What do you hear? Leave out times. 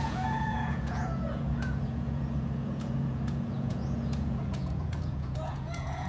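Diesel engine of a JCB tracked excavator running steadily.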